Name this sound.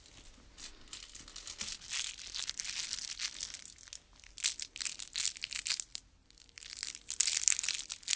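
crinkling material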